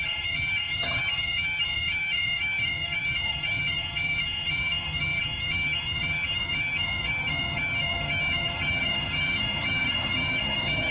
Callerton Parkway, Woolsington, UK - Callerton Parkway Level Crossing
Level Crossing at Callerton Parkway Metro Station. Sound of Level Crossing warning, cars going over crossing and Metro train going to Newcastle Airport. Also people getting off train. Recorded on Sony PCM-M10.